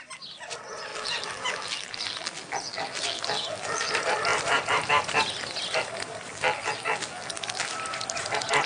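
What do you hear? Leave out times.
Domestic geese honking in repeated bouts of rapid calls.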